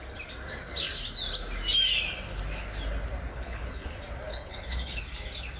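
Small birds chirping: several quick, overlapping calls, busiest in the first half and thinning out later, over a faint low background rumble.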